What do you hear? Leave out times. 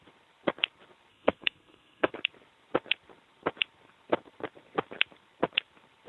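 Human heartbeat picked up by a microphone pressed against the bare chest: a faint, steady rhythm of short, sharp beats, many heard in pairs.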